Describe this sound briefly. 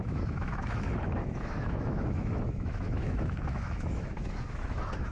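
Mountain bike descending a trail at speed: wind rushing over the camera microphone, with the tyres rumbling over the ground and frequent knocks and clatter from the bike over bumps.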